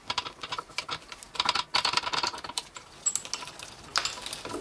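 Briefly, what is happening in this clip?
Rusty steel parts of a 4-ton jack's ratchet lever and gear clicking, tapping and scraping as they are worked off the drive shaft by hand. Irregular small clicks.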